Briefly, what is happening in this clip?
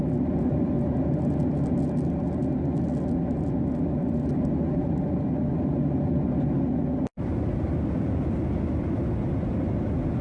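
Steady cabin noise of a Boeing 737-800 in cruise: a low, even rumble of its CFM56-7B turbofans and the air rushing past the fuselage.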